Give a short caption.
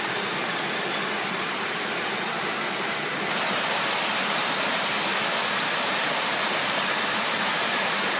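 Steady rushing noise, like running water or wind in the trees.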